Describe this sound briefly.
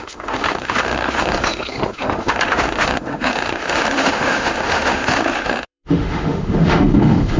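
A 212cc 6.5 hp Honda-clone single-cylinder four-stroke engine running, driving a homemade jet-boat unit.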